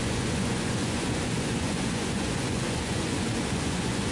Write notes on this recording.
Fluss angeschwollen wegen starkem Regen in Selva